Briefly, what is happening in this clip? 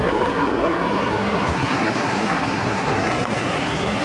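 Rocky mountain river rushing steadily over a riffle close by, a continuous even wash of moving water.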